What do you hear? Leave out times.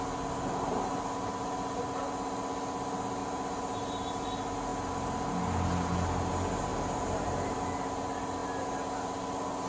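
Steady drone of a running machine, holding several fixed tones over a light hiss.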